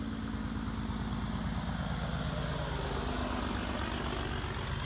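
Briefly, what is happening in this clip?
Heavy diesel semi-truck running as it drives past pulling a loaded lowboy trailer.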